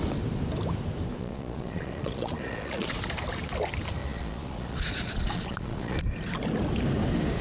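Small waves washing and fizzing over lava rocks, with wind rumbling on the microphone. A few sharp knocks and a short crackly rustle from the camera being handled come about five to six seconds in.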